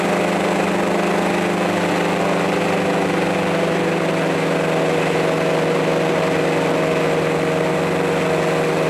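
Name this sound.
drone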